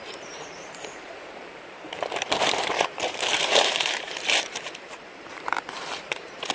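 Plastic packaging crinkling and rustling as it is handled and opened, with a dense burst of crackly rustling from about two seconds in, then a few lighter crinkles.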